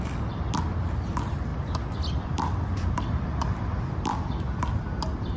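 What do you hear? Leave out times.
Squirrel cracking and gnawing in-shell peanuts.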